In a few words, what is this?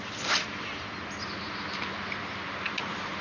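ambience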